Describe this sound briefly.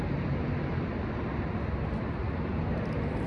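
Wind buffeting the microphone: a steady hiss, heaviest in the low end, with no distinct events.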